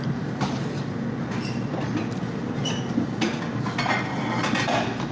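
A steady low rumble of restaurant room noise, with scattered small clicks and clinks at the table that bunch up near the end; the sharpest clack comes about four and a half seconds in.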